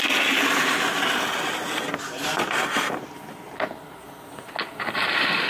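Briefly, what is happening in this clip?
Plastic toy figurines and paper props being handled and moved on a wooden tabletop: two stretches of scraping and rustling, with four sharp taps as pieces are set down, the last the loudest.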